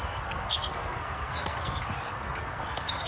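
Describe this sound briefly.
Tennis ball struck by racquets and bouncing on a hard court during a doubles rally: a scatter of short, sharp pops over a steady low rumble.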